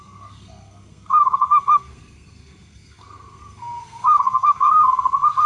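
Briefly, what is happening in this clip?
Local zebra dove (perkutut) cooing.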